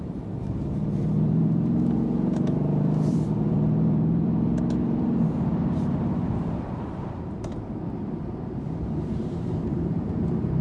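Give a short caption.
2014 Mercedes-Benz E63 AMG S twin-turbo V8 heard from inside the cabin while driving. The engine note climbs as the car accelerates, holds steady at cruise, eases off briefly.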